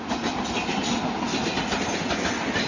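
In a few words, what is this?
train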